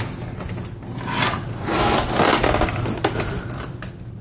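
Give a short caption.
Power supply cables and the steel computer case being handled.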